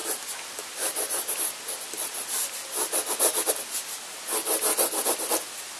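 Pencil scratching on paper: faint, in several runs of short, quick strokes as a line is drawn.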